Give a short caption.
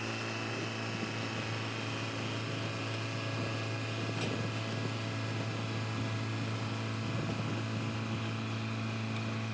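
John Deere 450H LGP crawler dozer's diesel engine running steadily while it pushes a load of brush and roots.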